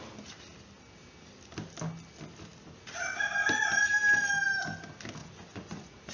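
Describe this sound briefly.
A plastic spoon scraping and clicking against a plastic bowl, stirring a thick bait mix.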